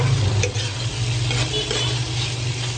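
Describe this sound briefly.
Diced tofu sizzling as it fries in margarine with garlic and onion in an enamel pot, while a spatula stirs it and scrapes and taps against the pot's sides and bottom. A steady low hum runs underneath.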